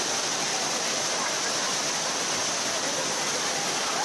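Monsoon waterfall pouring onto rocks: a loud, steady rush of falling water, with faint shouting voices under it.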